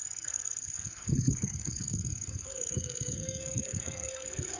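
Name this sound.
wind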